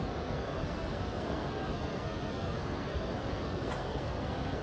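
Steady rushing roar of water pouring through a dam's open spillway gates into the river below, with a single faint click about four seconds in.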